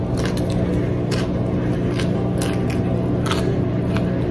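Crisp fried tostada shell crunching as it is bitten and chewed, in irregular crunches, over a steady low hum.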